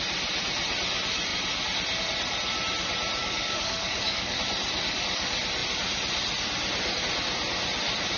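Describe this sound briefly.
Homemade band sawmill running steadily, its band-saw blade cutting lengthwise through a log.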